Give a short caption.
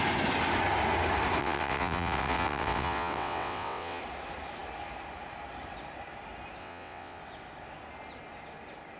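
Tail of an express train of LHB coaches passing at about 130 km/h: a loud rushing rumble with wheels clattering on the rails.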